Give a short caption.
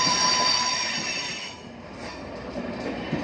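Stainless-steel passenger coaches of a locomotive-hauled train rolling past a platform, their wheels squealing with a steady high-pitched tone over the rolling noise.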